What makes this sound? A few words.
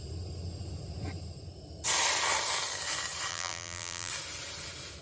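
food sizzling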